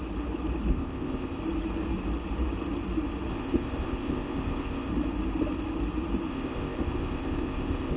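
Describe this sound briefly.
River water rushing steadily over rapids, an even, low rumble.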